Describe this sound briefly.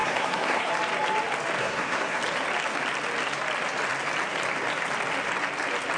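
Audience applauding steadily in a large hall.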